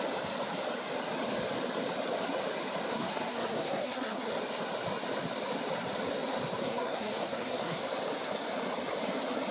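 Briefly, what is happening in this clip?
Creek water rushing over rocks in shallow rapids and small cascades.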